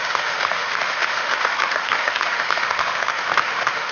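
Large seated audience applauding steadily, a dense patter of many hands clapping.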